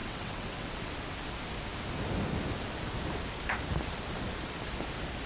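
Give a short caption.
Steady background hiss.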